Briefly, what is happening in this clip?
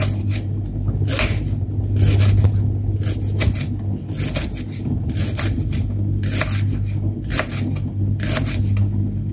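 Kitchen knife slicing a leek into thin rings on a wooden cutting board.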